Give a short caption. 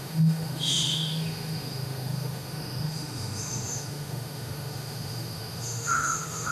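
Insects trilling, a steady high-pitched drone.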